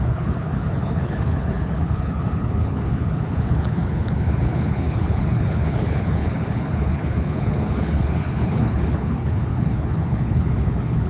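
Steady low rumble of a running vehicle heard from inside it, with a few faint clicks about three to four seconds in.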